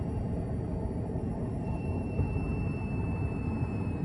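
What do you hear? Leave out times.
Nissan Serena e-POWER's electric drive heard from inside the engine bay: a thin electric-motor whine that slowly falls in pitch as the van slows, over a steady low rumble.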